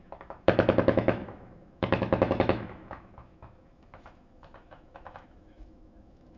neoscenes: heavy machine gun fire
Tooele County, Utah, United States of America, 29 April 2010